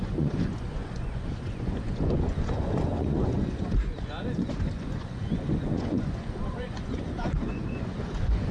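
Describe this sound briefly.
Yamaha jet ski engine running at low speed, a steady low hum with wind buffeting the microphone.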